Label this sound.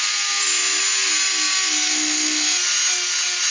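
rotary tool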